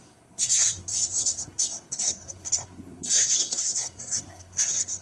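Marker pen writing on paper: many short, scratchy strokes in quick runs, with brief pauses between them.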